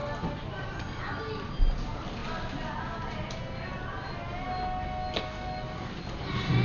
takasaki, fish supermarket
a supermarket specialised on seafood - a salesman offering several kinds of fresh fish and seaweed
international city scapes and social ambiences